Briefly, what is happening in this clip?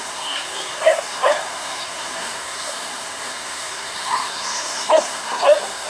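California quail calling.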